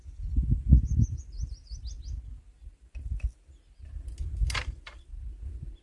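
A bird's quick trill of about eight short, high notes about a second in, over a low rumble, with a few sharp clicks near the end.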